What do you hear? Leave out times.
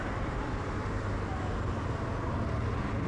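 Steady road traffic noise with a low, even engine hum, without any distinct knocks or passes.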